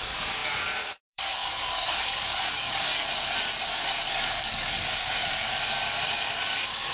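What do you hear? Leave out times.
Angle grinder with a foam-backed sanding pad running steadily as it sands the wooden seat slats, a motor whine over the rub of the pad on the wood.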